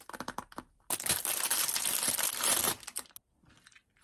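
Fidget toys and their plastic packaging handled close to the microphone for ASMR. A run of quick clicks gives way to about two seconds of loud, dense crinkling, which stops about three seconds in and is followed by a few softer rustles.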